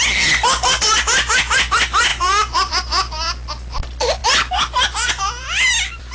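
A young child laughing hard: a long run of quick, high-pitched giggles, several a second, over a steady low hum.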